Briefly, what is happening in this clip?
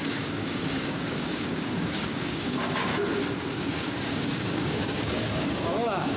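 Automatic plastic-spoon feeding and flow-wrap packing machine running, with a steady, rapid, even mechanical clatter from its conveyors and sealing mechanism.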